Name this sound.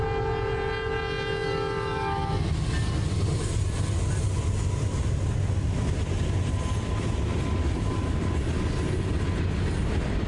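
freight train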